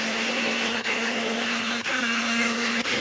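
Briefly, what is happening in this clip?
Electric stand mixer beating a liquid mix of cream, condensed milk and milk in a stainless steel bowl.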